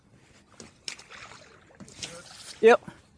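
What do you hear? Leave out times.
Water splashing and sloshing in shallow water, with a few light knocks scattered through.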